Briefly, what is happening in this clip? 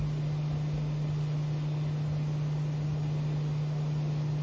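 Steady low hum over a faint even hiss: room tone, with no other sound.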